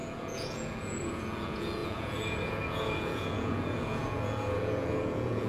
völklingen, völklinger hütte, möllerhalle
möllerhalle des weltkulturerbes, jetzt austellungshalle mit kino und installationen. hier mit klängen des kinos und video installation
soundmap d: social ambiences/ listen to the people - in & outdoor nearfield recordings